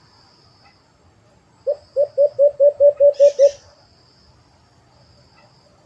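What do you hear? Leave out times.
White-eared brown dove (alimokon), a decoy bird being trained as a lure, calling in runs of quick, even, low hooting notes. There are three runs.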